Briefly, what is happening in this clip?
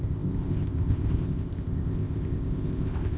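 Airliner cabin noise during landing: a steady low rumble of engines and airflow.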